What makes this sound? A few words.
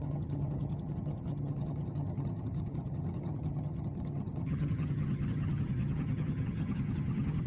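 motorcycle engine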